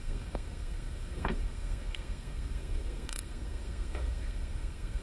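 A few small clicks and ticks from handling the plastic tubes of JB Weld two-part epoxy as their caps are twisted off and the tubes squeezed. The two sharpest clicks come about a second and a half and three seconds in, over a low steady background rumble.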